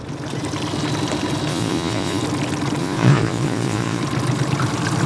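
Mercury outboard motor on a jon boat running steadily under way, with water rushing and splashing along the hull. The motor is purring smoothly on freshly changed lower-unit gear lube. A brief knock comes about three seconds in.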